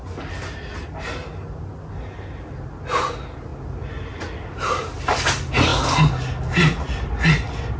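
A man breathing hard and gasping from the exertion of burpees with push-ups. From about two-thirds of the way in, the breaths turn into short, sharp exhales, about one every two-thirds of a second.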